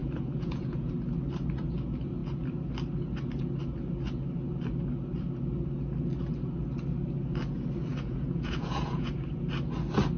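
Close-up chewing of a crunchy salad of romaine lettuce and croutons: wet crunching and small mouth clicks throughout, with a louder crunch about eight and a half seconds in. A steady low hum runs underneath.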